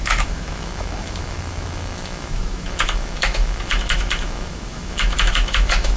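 Typing on a computer keyboard: a click or two near the start, then two short runs of keystrokes about two and a half and four and a half seconds in.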